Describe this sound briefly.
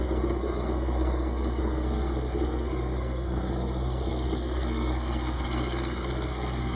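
A 1970 Glastron V164's inboard engine idling steadily. This is its first run after winter storage.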